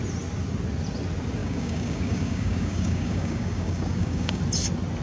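Steady low outdoor background rumble, with two short high-pitched squeaks from a newborn macaque near the end.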